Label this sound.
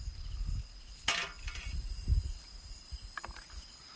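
cricket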